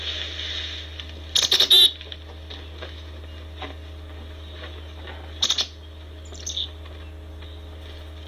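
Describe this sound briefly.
Grain feed pattering onto snowy ground as it is scattered by hand, mixed with footsteps crunching in snow.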